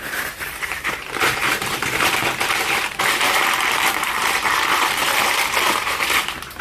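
Plastic packaging crinkling and rustling continuously as it is handled, with many small crackles.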